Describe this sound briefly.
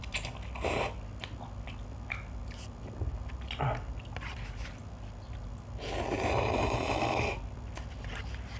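Cup noodles being slurped off a fork in about five noisy slurps.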